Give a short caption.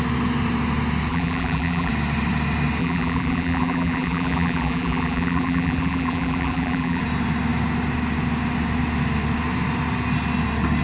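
JCB 205 tracked excavator's diesel engine running steadily at one even pitch, under load as the machine creeps itself onto a low-bed trailer.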